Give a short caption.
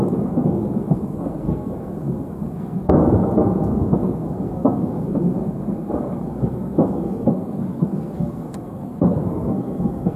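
Distant aerial fireworks shells bursting: about six deep booms.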